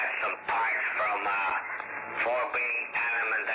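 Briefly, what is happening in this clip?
A man's voice received over a CB radio on lower sideband, coming through the radio's speaker as thin, narrow-band speech with no bass or upper treble. He talks continuously, with only short pauses.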